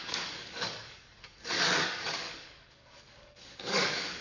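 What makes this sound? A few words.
handsaw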